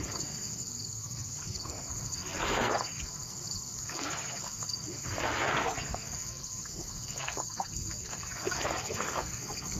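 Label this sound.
waves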